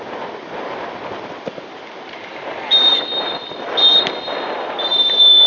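Referee's whistle blown in two short blasts and then one long blast, the signal that ends the match.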